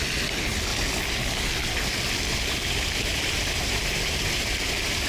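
Steady splashing hiss of a pond's spray fountain, with a single faint click about half a second in.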